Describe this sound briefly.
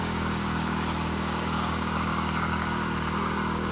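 43cc four-stroke engine of a Makita EH043 brush cutter, not yet tuned, running: steady idle.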